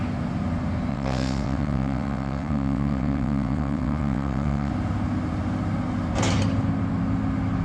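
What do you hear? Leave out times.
Kobelco SK235SRLC excavator's 5.8 L six-cylinder diesel running steadily under hydraulic load as the boom and bucket are worked. Half a dozen sharp metallic knocks come at intervals.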